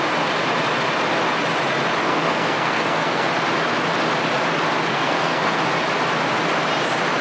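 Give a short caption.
Steady, even noise of a Tokyu Setagaya Line tram standing at the platform with its onboard equipment running.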